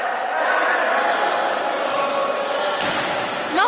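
Spectators and players, many of them children, shouting and calling over one another in an echoing sports hall during a youth futsal match, with a sudden loud cry rising steeply in pitch just before the end.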